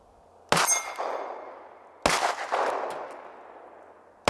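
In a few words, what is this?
handgun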